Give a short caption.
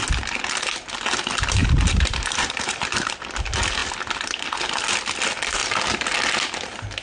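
Clear plastic bag crinkling and rustling as hands handle it and slide a PVC figure out of it, with a stream of fine crackles.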